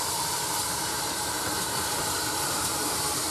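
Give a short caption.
GWR 6400 Class 0-6-0 pannier tank steam locomotive No. 6430 approaching and passing with its train.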